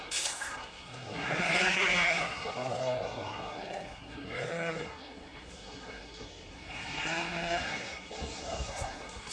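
Indistinct voices, with several drawn-out, wavering calls that rise and fall in pitch, the strongest about a second in and again near the end.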